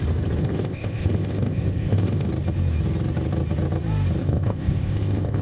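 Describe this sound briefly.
Mazda RX-8's freshly installed 13B two-rotor rotary engine running just after being started.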